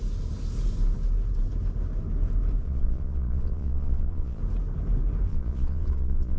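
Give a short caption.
Skoda Kamiq with its 1.0 TSI three-cylinder turbo petrol engine on the move: a steady low rumble of tyre and road noise mixed with the engine.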